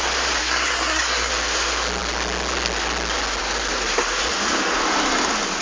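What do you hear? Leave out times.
Off-road 4x4's engine running under way, heard from inside the cab: a steady low rumble under a constant rushing noise from the drive over rough ground.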